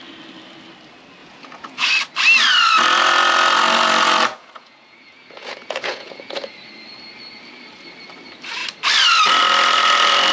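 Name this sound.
power drill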